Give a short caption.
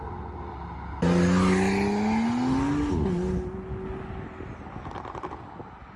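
Sports cars accelerating away one after another, each engine note rising in pitch as it revs up, with abrupt changes from one car to the next.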